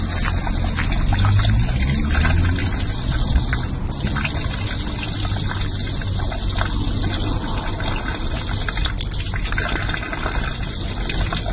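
Outdoor drinking-fountain tap left running, a thin stream of water falling and splashing steadily into the stone fountain's basin and drain grate.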